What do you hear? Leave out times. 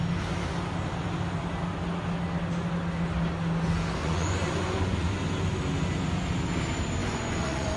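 Scania L94IB bus's diesel engine droning steadily, heard from inside the cabin, mixed with tyre and road noise.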